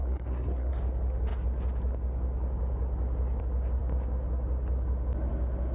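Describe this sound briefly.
Fishing boat's inboard engine running steadily, a deep constant drone heard inside the wheelhouse.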